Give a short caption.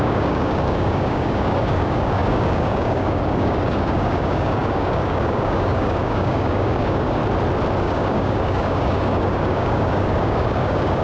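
Small aircraft's engine running steadily in flight: a constant low drone with a dense rush of air noise over it.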